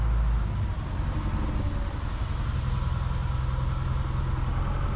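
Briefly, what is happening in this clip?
Zetor 7245 tractor's four-cylinder diesel engine running, heard from the cab, with its low note easing off and picking up again a couple of times.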